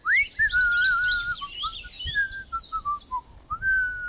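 Songbirds chirping and whistling: a run of rising, falling and wavering whistled notes over quick high chirps.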